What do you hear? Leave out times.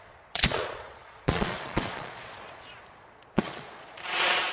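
A fireworks display with aerial shells launching and bursting. It is a series of sharp bangs, some coming in quick clusters.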